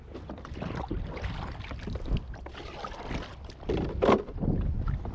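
Handling knocks on a plastic fishing kayak over a steady low wind rumble on the microphone and light water sounds, with one louder knock about three and a half seconds in.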